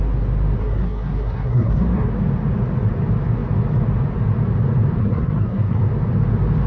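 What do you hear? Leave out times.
A car driving: a steady low rumble of engine and road noise.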